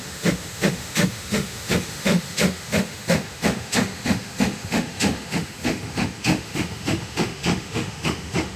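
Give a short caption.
Steam locomotive pulling away with a train of coaches.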